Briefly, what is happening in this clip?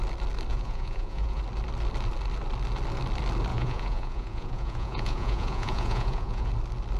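Car cabin noise while driving through heavy rain: a steady low rumble of engine and tyres on a wet road, with rain hitting the windscreen.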